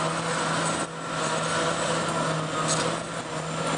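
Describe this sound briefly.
New Holland FX58 self-propelled forage harvester working, picking up and chopping grass silage, with the tractor pulling the trailer alongside: a continuous machine drone with a thin high whine over it, getting louder as the machines come closer.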